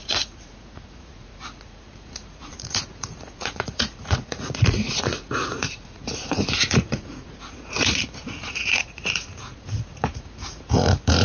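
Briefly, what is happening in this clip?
Plastic stationery packaging and masking-tape strips being handled on a cutting mat: soft rustling and small clicks in short, irregular bursts.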